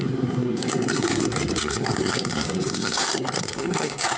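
Foil trading-card pack wrapper crinkling and tearing as it is opened by hand, a rapid run of sharp crackles that is busiest near the end. A steady hum lies underneath and stops shortly before the end.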